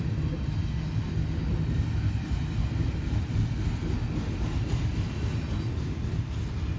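Steady low rumble of a passing intermodal freight train.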